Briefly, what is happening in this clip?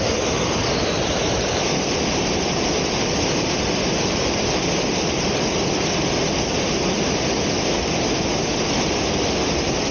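Waterfall pouring into its plunge pool: a steady, unbroken rush of water.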